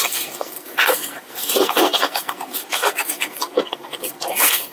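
Close-miked eating of crispy fried chicken: a run of short, irregular crunches and wet chewing sounds as it is bitten into and chewed.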